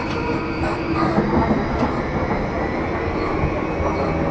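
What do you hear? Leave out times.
Running sound from inside the motor car of a JR East Series E235 electric train, which has a Mitsubishi Electric SiC-MOSFET VVVF drive. It is the steady rumble of the wheels on the rail with several steady low motor and gear tones.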